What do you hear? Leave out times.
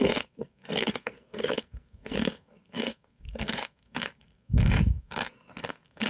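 Close chewing of crunchy cereal pieces eaten with yogurt.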